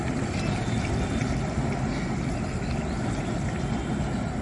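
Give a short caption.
Steady low rumbling noise under a long metal ladle stirring chicken kurma in a large aluminium cooking pot.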